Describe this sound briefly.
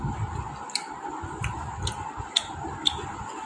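Spoons tapping and scraping against porridge bowls while eating: a scattered series of light clicks.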